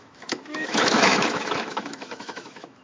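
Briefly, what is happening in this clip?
Briggs & Stratton 140cc engine on a Craftsman push mower being cranked by its recoil pull-starter.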